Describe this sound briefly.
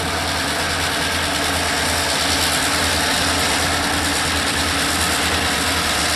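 EMD GP38-2 diesel-electric locomotive engine running steadily.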